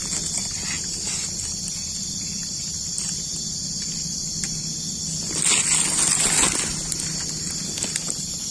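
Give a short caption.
Steady high chirring of insects.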